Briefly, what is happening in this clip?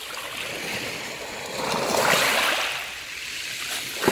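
Small waves of a calm sea washing onto a pebble beach.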